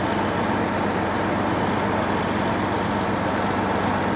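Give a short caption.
A large engine running steadily, a constant loud drone with a steady hum.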